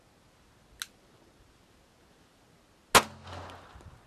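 A single loud 9mm pistol shot about three seconds in, with a short ringing tail. A fainter, thinner sharp crack comes about a second in.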